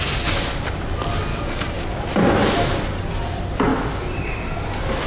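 Two wooden knocks at a grand piano, a sharp one about two and a half seconds in and a softer one about a second and a half later, with faint shuffling of someone settling at the instrument.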